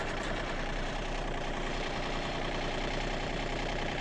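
John Deere 2032R compact tractor's three-cylinder diesel engine running steadily while its loader-mounted hydraulic post hole auger bores slowly into sandy fill.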